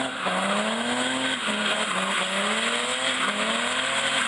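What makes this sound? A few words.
car engine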